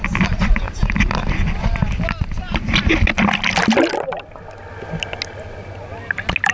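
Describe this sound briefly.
Sea water sloshing and splashing around a waterproof camera held at the surface, with people talking nearby.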